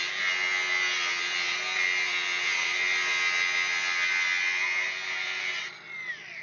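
Cordless angle grinder grinding on a rusted steel tube, a steady high whine with a dense scraping edge. About five and a half seconds in it is switched off and its whine falls in pitch as the disc spins down.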